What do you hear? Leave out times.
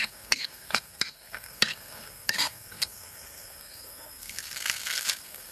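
Metal ladle clinking and scraping against a black iron wok while vegetables, squid and noodles are stir-fried.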